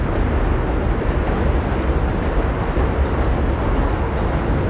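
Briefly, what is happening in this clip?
Steady rumble of a subway train crossing the Williamsburg Bridge on the tracks beside the path, mixed with wind rushing over a helmet-mounted camera microphone while riding.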